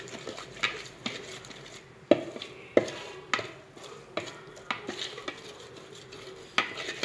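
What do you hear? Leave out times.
A metal spoon stirring a thick cornflour-and-spice paste in a steel bowl, with frequent irregular clinks and scrapes of spoon against the bowl.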